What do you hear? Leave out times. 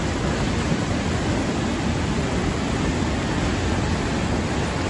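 River in flood, swollen by seasonal rains, rushing through churning rapids.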